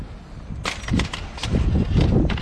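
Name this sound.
knocks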